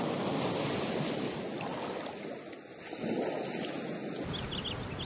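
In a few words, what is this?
ocean surf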